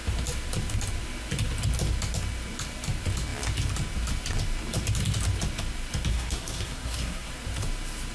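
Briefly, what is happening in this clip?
Typing on a computer keyboard.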